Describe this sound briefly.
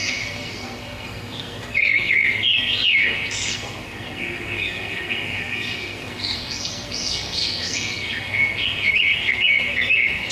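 Small birds chirping with quick repeated trills.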